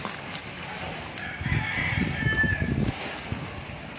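A rooster crowing once, faintly, a single call of about a second and a half starting shortly after the first second. Soft rustling and bumps of hands handling a newborn puppy on a blanket sound underneath.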